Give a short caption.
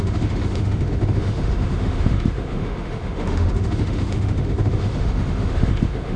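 Outrigger fishing boat's motor running with a steady low drone.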